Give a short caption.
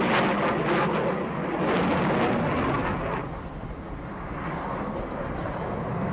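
Jet aircraft flying past overhead.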